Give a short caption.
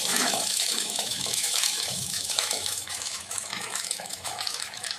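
Beaten egg poured into hot oil in a frying pan, sizzling loudly the moment it lands as it fries into an omelette.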